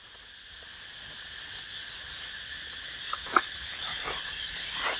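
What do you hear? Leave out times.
Insect chorus, a steady high hiss fading up in level.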